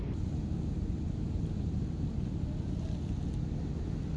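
Wind buffeting the microphone: a steady, uneven low rumble with no distinct events.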